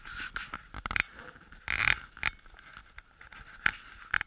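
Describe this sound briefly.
Handling noise from a chest-mounted action camera as its wearer walks: irregular rustling of clothing and knocks against the camera.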